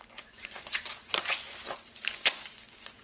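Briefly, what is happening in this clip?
Parcel packaging crinkling and rustling as it is handled and opened by hand. The crackles are irregular.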